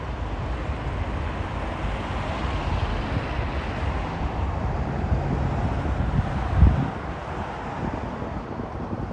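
Road traffic passing, one vehicle swelling up and fading away, with wind rumbling on the microphone. A short low thump about six and a half seconds in is the loudest moment.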